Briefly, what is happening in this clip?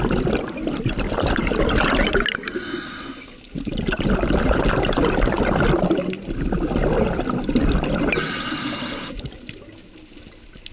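Diver breathing underwater, heard through a GoPro housing.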